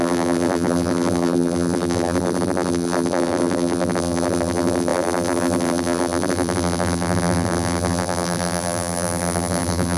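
Arriva Trains Wales Class 175 diesel multiple unit running in alongside the platform, its carriages passing close by with a steady rumble over a constant low engine hum.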